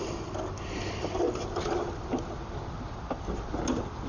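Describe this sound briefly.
A few faint, scattered metallic clicks and taps of a flare nut wrench working on a tight brake-line flare nut at an ABS modulator, over a faint hiss.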